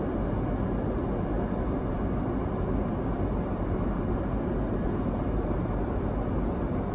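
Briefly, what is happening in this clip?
Steady cabin noise of an airliner in flight: the even rumble of engines and airflow heard from a passenger seat.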